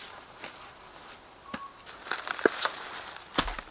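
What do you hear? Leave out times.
Scattered rustling and light wooden knocks from a person working by hand in forest undergrowth.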